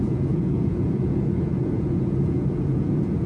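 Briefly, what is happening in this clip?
Boeing 737-800 jet noise from its CFM56-7B engines: a steady, even rumble with a low hum, holding the same level throughout.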